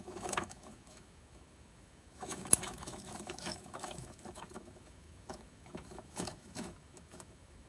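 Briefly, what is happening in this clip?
Ocellated lizard seizing and eating a dubia roach on pine-bark substrate: faint rustling and scrabbling of claws and bark chips, with scattered sharp clicks from the bite and chewing.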